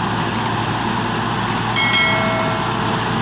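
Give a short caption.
A tractor-driven wheat thresher running steadily: the tractor's diesel engine working under load to turn the threshing drum, with a continuous mechanical drone.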